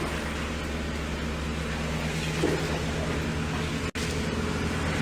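Boots wading and splashing through shallow muddy floodwater, over a steady low hum.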